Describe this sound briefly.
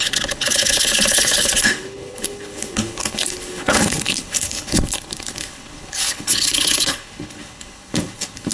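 A sanding block with fine-grit sandpaper rubbing back and forth over a wooden cutting board.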